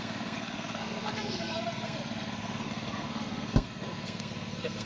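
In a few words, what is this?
tamping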